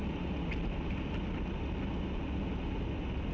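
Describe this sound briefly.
Steady rumble and road noise of a moving vehicle, unchanging throughout, with a few faint ticks.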